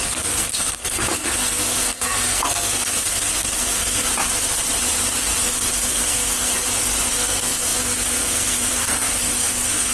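Chopped garlic frying in hot mustard oil in a small tadka pan: a steady sizzling hiss as the garlic crackles and turns golden for a tempering.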